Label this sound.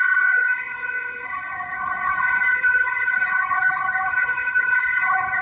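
ambulance siren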